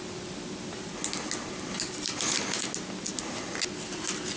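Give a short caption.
Vinyl decals being applied to a bicycle fork and frame: the transfer tape and backing paper crinkle and peel, and fingers rub the decals down onto the metal tubes, in clusters of short rustles and clicks.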